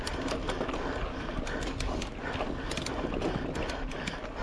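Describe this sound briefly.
Mountain bike ridden hard over a rough dirt trail: a steady rattle and clatter of the bike's parts, with frequent sharp clicks and knocks as it goes over bumps.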